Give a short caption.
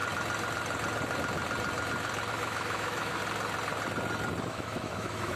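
Tractor diesel engine running steadily as the tractor drives along, heard close up from the driver's seat, with a steady high-pitched whine over the engine note.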